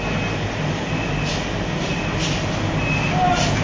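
Steady low mechanical hum, with three short high-pitched beeps spread through it and a lower short tone and a faint click near the end.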